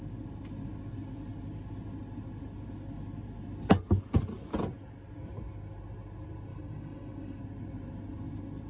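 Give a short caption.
Ceramic bowls clinking and knocking as sliced vegetables are tipped from a small bowl into a larger one.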